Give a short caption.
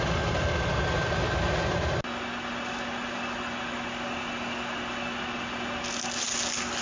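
Pet drying cabinet's blower running steadily, a loud rush with a steady high whine, while a wet dog dries inside.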